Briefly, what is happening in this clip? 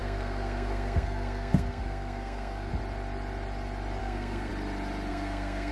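A steady machine hum runs throughout.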